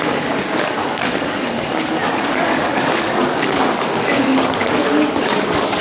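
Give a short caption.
Indistinct talk of several people walking through a hall, with footsteps and scattered knocks and clicks.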